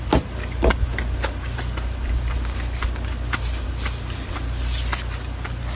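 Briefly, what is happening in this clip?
Close eating sounds of a man chewing a mouthful of stir-fried vegetables.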